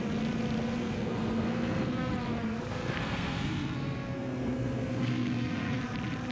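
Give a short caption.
Traxxas Aton quadcopter's electric motors and propellers running in flight, a steady hum whose pitch wavers up and down as the drone manoeuvres, picked up close by the GoPro mounted on the drone.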